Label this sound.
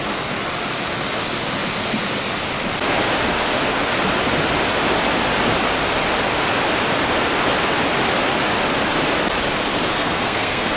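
river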